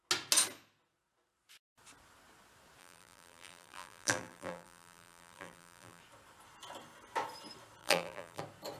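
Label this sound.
power ratchet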